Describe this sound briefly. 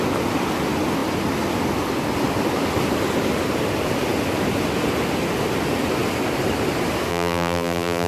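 Whitewater rapids of a fast river rushing steadily.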